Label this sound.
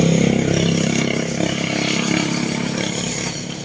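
vehicle engine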